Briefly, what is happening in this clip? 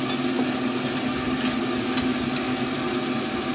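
Fish, eggs and minced meat sizzling on a large flat griddle, with a metal spatula scraping and tapping as the food is turned.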